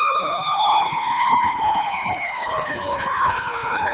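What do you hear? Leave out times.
Several fire apparatus sirens sounding at once, overlapping.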